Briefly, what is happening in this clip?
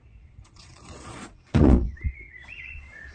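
Backing being peeled off foam-backed double-sided tape on wooden spacer battens.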